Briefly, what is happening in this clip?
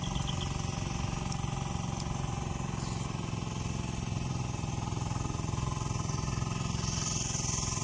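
An engine running steadily, with crisp crunching as raw jicama is bitten and chewed.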